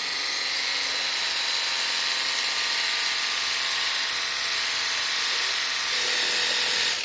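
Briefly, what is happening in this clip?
Cordless battery-powered pressure washer gun running, its pump motor giving a steady whine as it sprays water.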